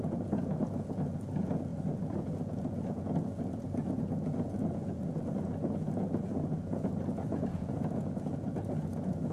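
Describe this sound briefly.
Brewing equipment in a brewery, running steadily: a dense, even crackling rush over a low hum that does not change.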